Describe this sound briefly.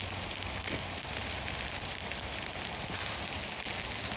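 Pork barbecue skewers sizzling on a charcoal grill: a steady hiss with scattered small pops and crackles from the coals.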